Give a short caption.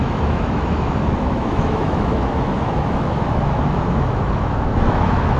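Street traffic on a multi-lane city road: cars passing with a steady rumble of road and tyre noise.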